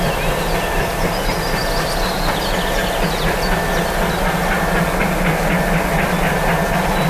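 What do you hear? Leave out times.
Ol49 steam locomotive and its train heard from a distance while still out of sight: a steady, even rumble with a faint rhythmic beat in it.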